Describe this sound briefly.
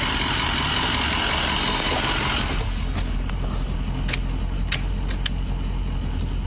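Ambulance engine idling with a steady low rumble and hum.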